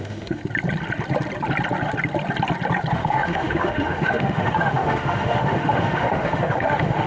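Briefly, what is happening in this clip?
Underwater sound of a scuba diver breathing through a regulator: long gurgling rushes of exhaled bubbles.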